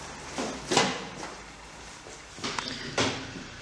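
A steel-framed engine generator being wheeled across a concrete workshop floor on a pallet truck: a low rolling rumble with sharp metallic clunks about a second in and twice near the end.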